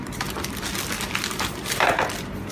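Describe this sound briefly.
Clear plastic packaging bags crinkling and rustling as they are handled, in irregular bursts.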